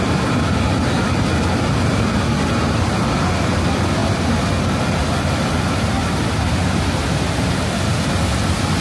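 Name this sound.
traffic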